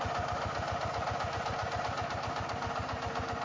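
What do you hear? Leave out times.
Kubota RT140 DI walk-behind tractor's single-cylinder diesel engine running steadily with a fast, even knock of firing strokes. It grows gradually fainter as the tractor moves away.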